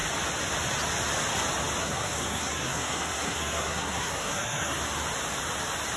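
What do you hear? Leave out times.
Steady rushing noise of ocean surf, even in level throughout.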